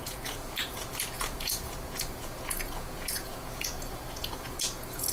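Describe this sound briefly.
A young child chewing a mouthful of food: faint, scattered wet mouth clicks and smacks.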